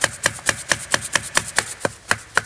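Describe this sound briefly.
The steel lid of a tin can being punched open with a pointed tool in place of a can opener.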